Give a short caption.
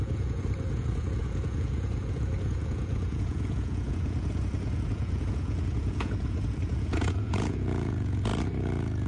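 Custom Harley-Davidson V-twin motorcycles running loud through their exhausts.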